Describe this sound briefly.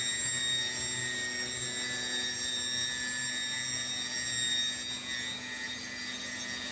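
CNC boring machine running, a steady whine made of several high tones.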